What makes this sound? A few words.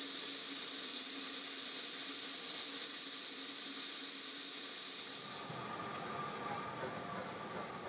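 steam locomotive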